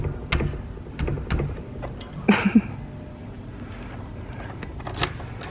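Keys and an old wooden door's lock being worked: a series of scattered sharp clicks and clunks from the lock mechanism. About two seconds in there is one short, louder sound.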